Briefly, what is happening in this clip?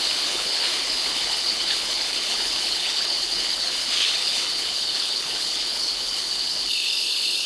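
Insects trilling steadily in high-pitched tones.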